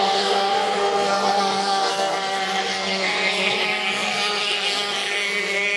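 Several small two-stroke racing outboard engines (O-250 and O-350 class boats) running flat out at high revs, their engine notes overlapping at different pitches, fairly steady throughout.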